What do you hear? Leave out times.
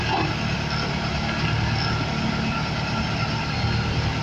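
Heavy diesel engine of a Terex rough-terrain crane running steadily at low revs.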